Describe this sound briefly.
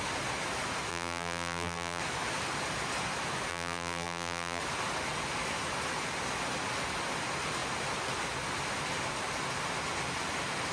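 Steady rain falling, an even hiss of rainfall.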